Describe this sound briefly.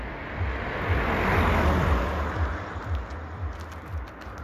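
A car driving past on the road.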